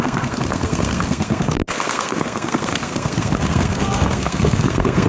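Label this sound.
paintball gun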